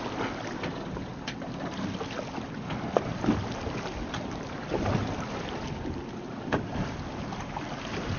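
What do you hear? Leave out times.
Wind on the microphone and choppy sea water against a boat, with a few scattered sharp knocks.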